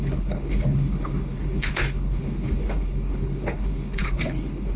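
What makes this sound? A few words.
stroller wheel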